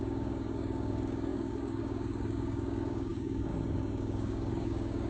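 Small vehicle engine running at a steady speed while driving, heard from on board: an even, unchanging engine hum.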